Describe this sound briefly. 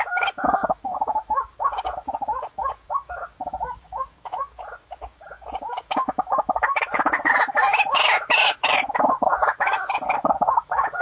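White-breasted waterhen calling.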